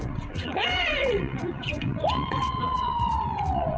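A person's drawn-out, high-pitched shout: a short rising-and-falling yell about a second in, then one long call that holds and slowly falls in pitch through the last second and a half. A sharp knock comes through partway into the long call.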